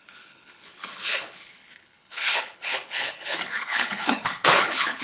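Cardboard packaging rubbing and scraping as a glass perfume bottle is worked out of its snug box: one short rub about a second in, then a run of rapid scraping strokes from a little after two seconds.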